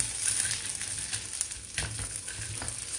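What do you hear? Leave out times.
Hot fried anchovies and their oil sizzling in chili sambal in a wooden mortar, with scattered knocks as a wooden pestle presses them down.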